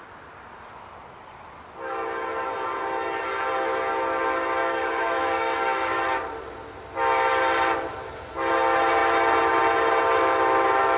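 Amtrak passenger locomotive's air horn sounding the end of the grade-crossing signal: a long blast, a short one and a final long one, getting louder as the train approaches.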